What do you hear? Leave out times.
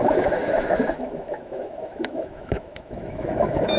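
Muffled underwater sound from an action camera in a waterproof housing on a pole: water rushing past as it is moved.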